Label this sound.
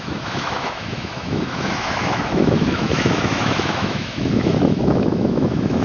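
waves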